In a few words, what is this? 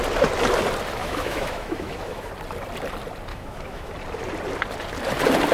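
waves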